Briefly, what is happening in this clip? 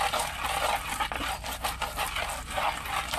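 Pestle grinding and crushing peanuts against a wide clay mortar (cobek), an uneven gritty scraping that keeps going with many small bursts, as the peanut sauce for rujak is being ground.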